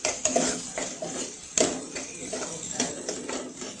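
A steel spoon scraping and tapping against a nonstick pan while stirring diced onions and turmeric frying in oil: faint, irregular taps and scrapes over a faint steady sizzle.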